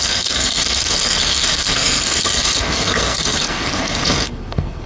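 Tap water running steadily into a sink, shut off abruptly about four and a half seconds in.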